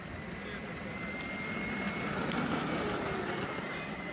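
Yuneec E-GO electric longboard rolling past on asphalt: its wheels rumble louder as it comes close about halfway through, with a faint steady high whine running throughout.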